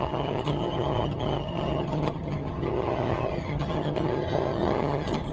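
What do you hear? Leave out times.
Toyota Hilux Dakar rally truck's V8 engine at full throttle, its pitch climbing and dropping again and again as it runs up through the gears and lifts for corners, with tyres and loose sand underneath.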